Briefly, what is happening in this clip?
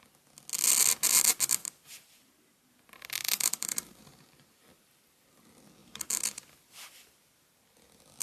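Goose quill scratching across sandarac-dusted hot-pressed watercolour paper as letters are written.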